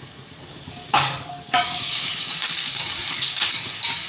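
Two sharp knocks, then a ground chicken and onion masala mix hits hot oil in a pan and starts sizzling steadily about two seconds in.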